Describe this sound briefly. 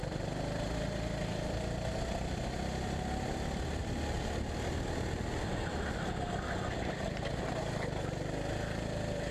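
Go-kart engine running at racing speed, its note rising and falling several times as the kart speeds up and slows around the track, heard from on board.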